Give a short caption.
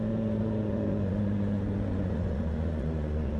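Sportbike engine heard from the rider's seat under way, its pitch climbing steadily as it accelerates.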